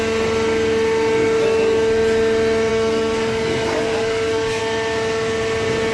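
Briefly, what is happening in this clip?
Hydraulic power unit of a waste-paper baler running.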